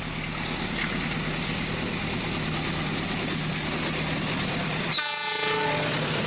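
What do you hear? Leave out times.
Diesel-electric locomotives passing with passenger trains: a steady engine drone over wheel and rail noise.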